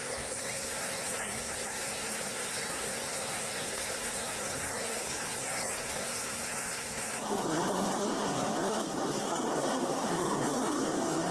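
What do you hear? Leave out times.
Steady rush of muddy floodwater pouring down a street in heavy rain, a river that has burst its banks.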